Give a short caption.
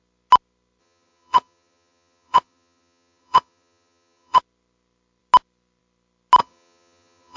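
Countdown leader beeps.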